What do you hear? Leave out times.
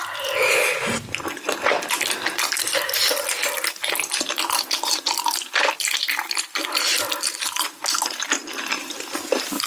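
Close-miked eating: slurping glass noodles in mala sauce and wet chewing, a dense run of small mouth clicks and smacks throughout, with a few longer slurps.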